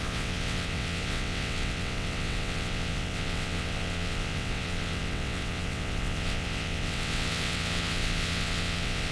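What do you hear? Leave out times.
Steady electrical mains hum with faint hiss, the background noise of a quiet recording with no speech.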